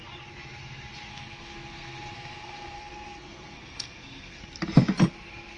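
Metal tools knocking on the engine while a newly fitted diesel injector nozzle is tightened: a quick cluster of three or four loud clanks about four and a half seconds in, over a steady faint hum.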